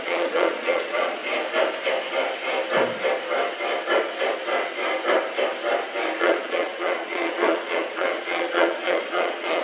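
MTH O-gauge L&N Berkshire model steam locomotive running with its passenger cars: a steady, rhythmic chuffing of about three beats a second from the locomotive's sound system, mixed with the wheels rolling on the three-rail track.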